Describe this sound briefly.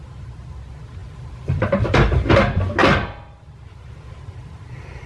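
Shuffling movement.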